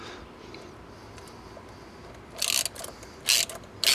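Ratchet wrench tightening a hose clamp on the intercooler pipe's boot. The clicking comes in three short bursts, one per swing, starting about halfway through.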